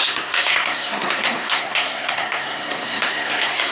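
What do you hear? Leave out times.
House sparrows chirping in short high notes, with many sharp pecking taps as they scuffle in front of a mirror.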